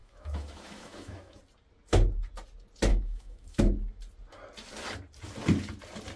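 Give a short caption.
Handfuls of wet mud slapped by hand onto a wall.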